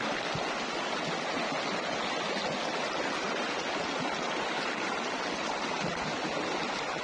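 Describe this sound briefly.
Shallow rocky stream rushing steadily over stones, a constant even wash of water.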